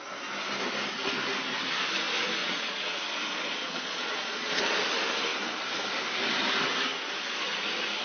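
Hornby OO gauge model of a GWR King class 4-6-0 locomotive running around the track: a steady, even hiss-like running noise from its motor and wheels on the rails.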